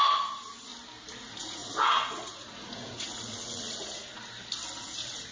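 A tap running into a bathroom sink while a face is rinsed under it, a face scrub being washed off. Two short, loud cries cut through it, one at the start and one about two seconds in.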